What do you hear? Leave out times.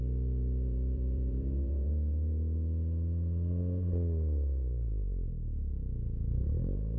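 Honda Civic 1.5-litre turbocharged four-cylinder running through an aftermarket stainless cat-back exhaust and downpipe, heard at the tailpipes.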